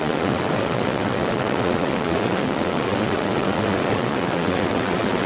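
JR Freight EF65 electric locomotive rolling slowly past while hauling a dead EF64 electric locomotive: a steady, loud rumbling rush of wheels, running gear and blowers, with no pauses or distinct clicks.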